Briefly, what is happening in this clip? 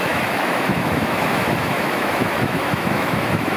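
West Fork of the San Gabriel River in high water after heavy rain, rushing and churning over rocks in a steady, loud roar of water.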